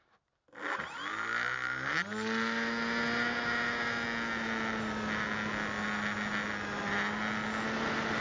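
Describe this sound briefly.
Motor and propeller of a Delta 600 RC model plane, heard from a camera mounted on the plane.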